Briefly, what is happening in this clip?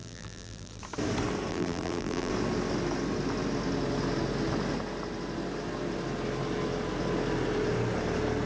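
Genie GTH-844 telehandler's diesel engine running as the machine drives up to a flatbed trailer.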